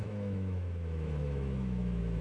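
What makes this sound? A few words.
car engine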